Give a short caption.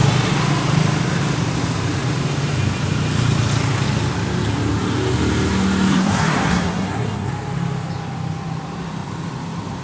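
Motor vehicle traffic passing on the road.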